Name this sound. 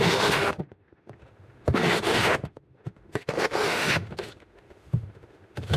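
knife cutting paper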